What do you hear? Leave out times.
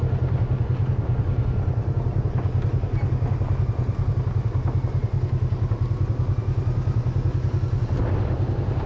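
A motor vehicle's engine running steadily while riding along, with a constant low rumble and road noise.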